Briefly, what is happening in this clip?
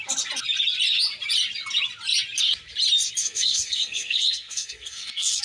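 A flock of budgerigars chirping and warbling: a continuous dense chatter of many overlapping high chirps.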